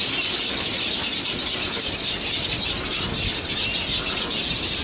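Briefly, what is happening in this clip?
Birds in a nesting colony chattering and chirping without a break, over a low rumble.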